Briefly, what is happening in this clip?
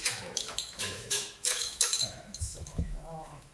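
Scattered clicks, knocks and rustling picked up by the room microphones, with muffled talk underneath.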